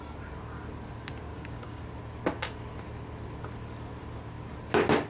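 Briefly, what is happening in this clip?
Small side cutters snipping and clicking as they work a small 3D-printed plastic part with a thin metal pin, over a faint steady hum.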